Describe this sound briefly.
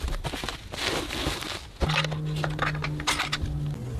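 Bubble wrap and cardboard rustling and crinkling as hands unpack a shipping box, with scattered light crackles and taps.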